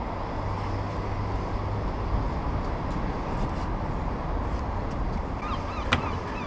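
Steady city road traffic noise with a low engine hum. Near the end come a few short high chirps and one sharp click.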